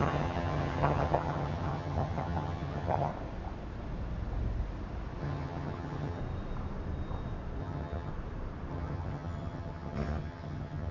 Collégiale Saint-Martin, Angers, France - (607) Church square before noon
Church square before noon; ORTF recording.
recorded with Sony D100
sound posted by Katarzyna Trzeciak
France métropolitaine, France, 23 August 2019